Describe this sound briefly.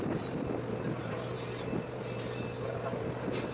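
Boat diesel engines of the tugboat and mooring launch running steadily, a constant low hum under a rushing noise, with wind gusting on the microphone.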